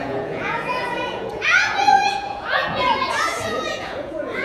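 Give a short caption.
Many children's voices calling out over one another, mixed with adult talk, in a large hall.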